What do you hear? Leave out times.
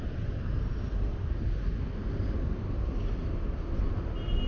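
City street traffic: cars running by on the road.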